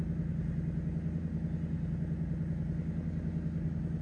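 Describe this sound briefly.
2024 Ford Mustang GT's 5.0-litre Coyote V8 idling steadily, with no revving.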